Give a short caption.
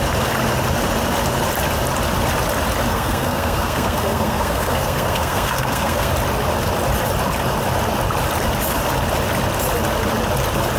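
Paddle steamer under way on the river: water rushing and churning along the hull, with a steady low hum from the boat's machinery underneath.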